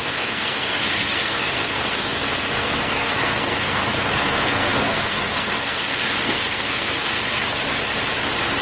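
Wheel loader's diesel engine running steadily, with a steady hiss over it, as rock salt pours from the tipped bucket into a plastic tote tank.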